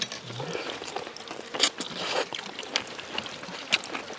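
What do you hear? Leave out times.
Scattered clinks and taps of chopsticks and spoons against ceramic bowls as several people eat noodle soup at a table.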